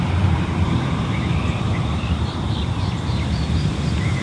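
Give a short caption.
Outdoor background.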